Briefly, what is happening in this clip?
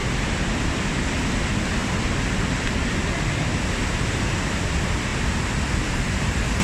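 Steady rushing noise, heaviest in the low end.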